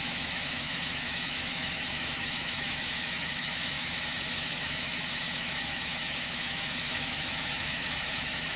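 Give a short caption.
Sawmill machinery running steadily at idle with no log being cut: an even mechanical drone carrying a constant high whine.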